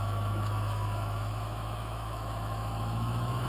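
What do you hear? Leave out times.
Rock-crawler buggy's engine running steadily as it crawls over boulders, a continuous low drone whose note and level shift a little now and then, with a faint whine above it.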